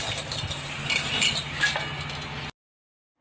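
A steady low mechanical hum, like a motor running, with scattered light clinks and clicks over it, cut off abruptly into silence near the end.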